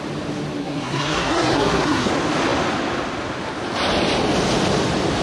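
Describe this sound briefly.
Ocean surf: small waves breaking and washing up a sandy beach.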